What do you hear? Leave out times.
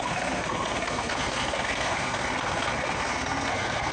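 Aultman-Taylor gas tractor engine running steadily under load while pulling a walk-on sled.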